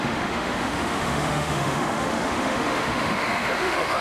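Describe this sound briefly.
Steady road traffic noise with a background murmur of crowd voices, broken by a few sharp knocks.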